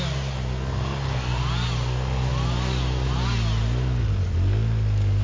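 Engine of a six-wheeled Polaris Big Boss ATV running as it drives, with a higher wavering whine above the engine note; the engine speed shifts about four seconds in.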